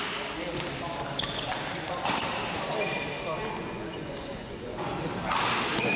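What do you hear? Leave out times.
Badminton doubles rallies in a reverberant sports hall: rackets strike the shuttlecock again and again, with sharp, hard smash hits. Voices of players and onlookers run underneath.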